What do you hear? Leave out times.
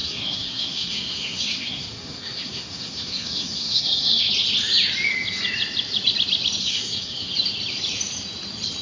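Wild birds chirping in repeated bursts over a steady, high-pitched insect drone.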